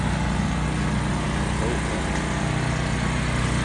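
An engine idling steadily nearby: a constant low hum with a wash of street noise.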